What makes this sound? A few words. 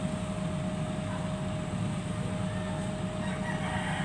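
engine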